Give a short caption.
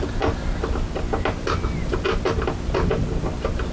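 Screwdriver turning out the small screws of a temperature controller's casing.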